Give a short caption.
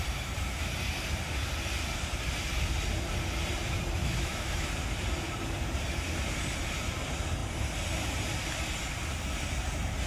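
Freight train of covered hopper cars rolling steadily over a viaduct, a continuous rumble of wheels on rail, with the droning of its diesel locomotives working ahead of the train.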